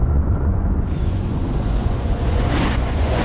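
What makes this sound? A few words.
noise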